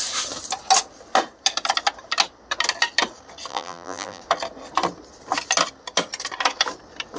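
Engine wiring harness assembly being shifted around in the engine bay: many light, irregular clicks and rattles.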